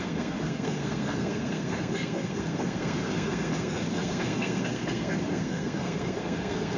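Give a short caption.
Freight train of railway tank cars rolling past at speed: a steady loud rumble of steel wheels on the rails, with a rapid, continuous clickety-clack as the wheels pass over the rail joints.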